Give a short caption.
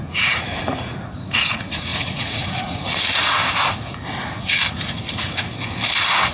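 Handfuls of dry coarse sand scooped up and poured back through the fingers onto a concrete floor, with dry sand lumps crumbled by hand.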